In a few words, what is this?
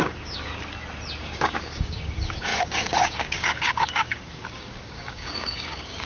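birds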